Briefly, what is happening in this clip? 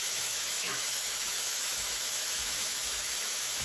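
Chopped vegetables sizzling in a hot cast-iron wok, a steady hiss.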